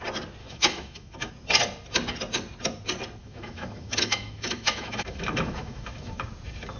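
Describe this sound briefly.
Irregular sharp metallic clicks and ticks, some in quick little clusters, from hand tools and metal parts being handled while working among a compact tractor's hydraulic lines and fittings.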